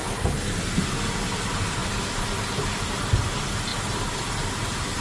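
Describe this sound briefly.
A wooden spatula stirring and scraping fish cakes and onions in a frying pan, with scattered clicks and knocks against the pan.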